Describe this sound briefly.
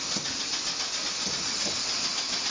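Steam sawmill engines and boiler running: a steady hiss of steam over the rapid, even beat of the engines.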